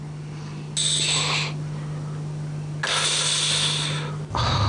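A person breathing audibly, two breaths: a short one about a second in and a longer one from about three seconds in that fades away, over a low steady hum.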